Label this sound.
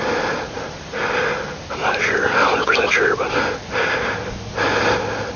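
breathing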